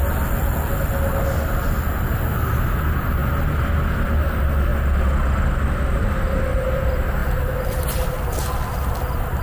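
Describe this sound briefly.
Wind buffeting the camera microphone outdoors.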